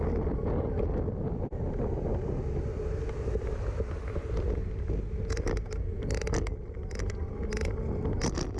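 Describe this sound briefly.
Riding noise picked up by a bike-mounted camera: wind on the microphone and tyre rumble on the cycle path make a loud, steady roar with an even hum under it. Occasional sharp clicks and rattles come from bumps in the path.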